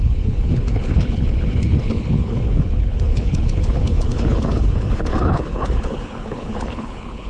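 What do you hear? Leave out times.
Wind buffeting the microphone of a chest-mounted action camera while riding a mountain bike on a trail, a steady loud rush and rumble.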